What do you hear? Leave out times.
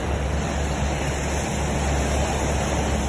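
A boat's engine running steadily, a low hum under the hiss of water rushing past the hull and wind.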